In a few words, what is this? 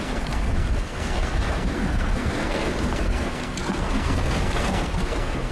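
sea waves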